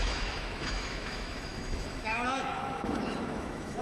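Barbell clean in a quiet arena: a voice shouts about two seconds in as the bar is pulled, followed just after by a short knock as the bar is caught.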